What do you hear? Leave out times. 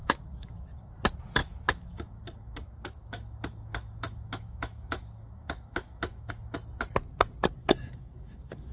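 Small hatchet chopping a split wooden spoon blank against a stump.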